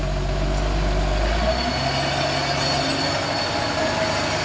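Heavy Fuso tronton truck's diesel engine running hard under load as the truck crawls through mud, with a steady high whine over the engine noise. The deep low rumble drops away a little under two seconds in.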